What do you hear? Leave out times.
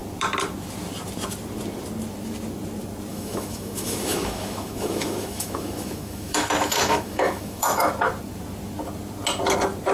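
Steel tools and parts clinking and clanking as they are handled at a lathe's spindle.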